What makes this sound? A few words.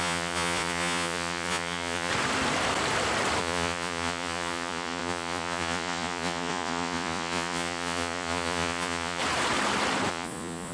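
ambient noise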